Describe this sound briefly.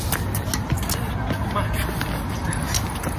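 Tennis balls being struck with a racket and bouncing on a hard court, heard as many sharp pops scattered throughout, mixed with footsteps on the court over a steady low rumble.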